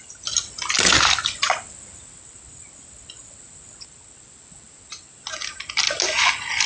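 Water splashing around a snagged fishing line: one loud splash about half a second in, then a run of smaller splashes and sloshing near the end as the line is worked free with a fish on it.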